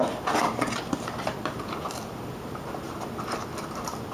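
Small cardboard box being opened by hand: the lid flaps pulled free and rubbing, a quick run of sharp crackles and clicks in the first two seconds, then fainter scattered rustles.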